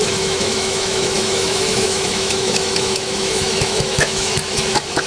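Pork ribs sizzling in a pan as banana ketchup is squeezed over them from a plastic squeeze bottle, under a steady hum. Sharp pops and clicks come thicker near the end.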